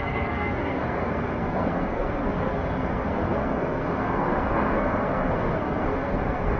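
Steady distant outdoor rumble, a wash of far-off traffic and industrial noise that swells slightly about three and a half to five and a half seconds in. A faint high whine fades out about half a second in.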